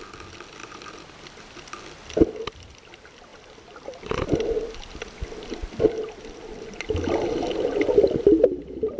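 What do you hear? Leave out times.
Water heard by an underwater camera while snorkelling.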